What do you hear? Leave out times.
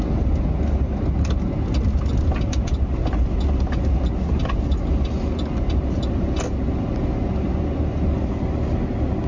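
Noise inside a moving car: a loud, steady low rumble of road and engine, with scattered light clicks and taps.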